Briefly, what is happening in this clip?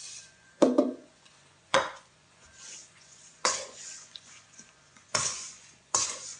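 Salt poured onto small fish in a stainless steel bowl.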